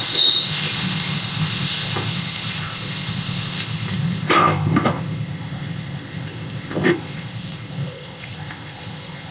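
Onions and fenugreek leaves sizzling steadily in oil in a non-stick pan. A sharp clink about four seconds in comes as a glass lid is set on the pan, a lighter knock follows a couple of seconds later, and the sizzle is a little quieter once the lid is on.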